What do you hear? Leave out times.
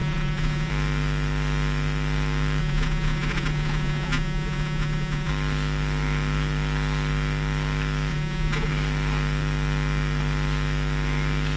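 Steady electrical mains hum.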